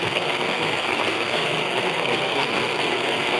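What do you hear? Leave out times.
Steady hiss and static of weak, long-distance AM radio reception on 1260 kHz, with no clear programme audio above the noise.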